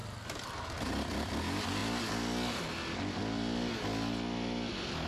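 Quad (ATV) engines: one runs steadily while the bump-started quad's engine catches and revs, its pitch rising and falling about five times from about half a second in.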